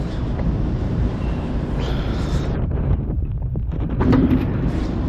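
Steady low rumble of a running vehicle engine, with wind noise on the microphone and a brief knock about four seconds in.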